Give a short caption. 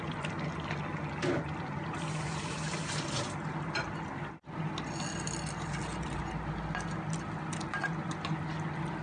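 Tomato masala sizzling and bubbling in a cooking pot, with a spatula scraping and knocking against the pan now and then. A steady low hum runs underneath.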